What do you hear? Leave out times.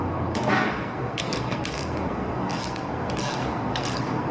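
Hand ratchet with a 10 mm socket snugging exhaust header bolts: scattered ratchet clicks and metal-on-metal clinks.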